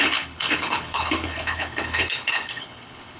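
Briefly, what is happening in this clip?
Small stainless steel camp stove being handled and taken apart: irregular light metal clicks and clinks as its pieces knock together and separate.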